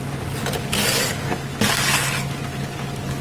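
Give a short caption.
Knife cutting a red bell pepper on a plastic cutting board: about five separate short cutting strokes, spaced irregularly, over a steady low hum.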